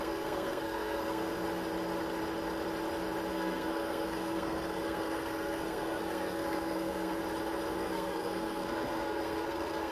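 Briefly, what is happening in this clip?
Metal lathe running steadily with a constant hum, its spindle turning a rifle barrel's threaded tenon while a boring bar cuts the counterbore for the bolt nose.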